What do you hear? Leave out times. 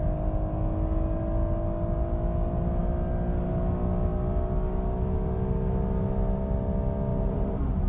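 Honda NSX's 3.0 L VTEC V6 at full throttle, heard from inside the cabin, its pitch climbing steadily as the car accelerates hard through the gears.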